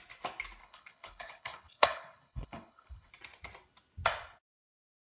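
Keys being typed on a Commodore 64 keyboard as BASIC commands are entered: an irregular run of clicks with two heavier strokes, about two seconds in and just after four seconds. The typing stops about four and a half seconds in.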